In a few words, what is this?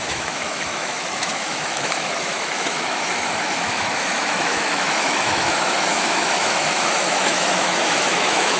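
stream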